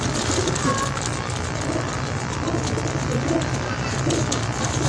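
Domestic fancy pigeons cooing faintly over a steady low background hum.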